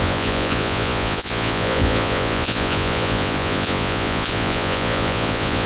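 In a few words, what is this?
paper handling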